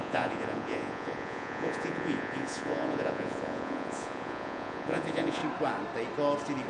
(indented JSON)
{
  "title": "MAMbo, Take The Cage Train, Carlo Infante ricorda l'edizione del 1978. Bologna 31 Maggio 2008",
  "latitude": "44.50",
  "longitude": "11.34",
  "altitude": "51",
  "timezone": "GMT+1"
}